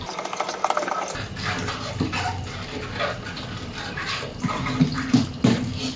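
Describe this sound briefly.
Hands stretching and folding sticky wholemeal bread dough on a silicone baking mat during the first fold of the bulk rise: soft wet slaps and pats of dough.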